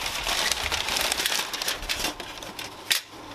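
Packaging and metal birdhouse parts being handled: a dense run of rustling with many small clicks and clatters, easing off briefly a little after two and a half seconds in.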